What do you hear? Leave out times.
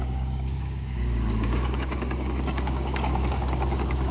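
Komatsu bulldozer's diesel engine running steadily under work, its pitch wavering a little.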